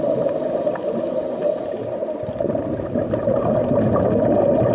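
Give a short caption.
Steady underwater gurgling and bubbling water noise, strongest in the low middle.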